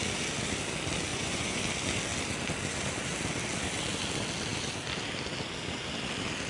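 Marinated chicken pieces sizzling steadily on a hot ridged grill pan, with an occasional faint tick of spitting fat.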